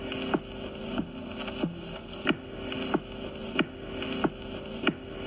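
Sample-based instrumental beat: a looped sample with sustained tones under a steady drum hit about every two-thirds of a second.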